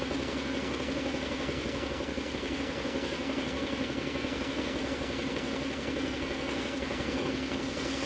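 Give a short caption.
Shop air compressor running steadily, a loud motor hum that drowns out the CNC lathe.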